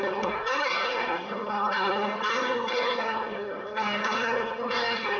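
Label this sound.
church bell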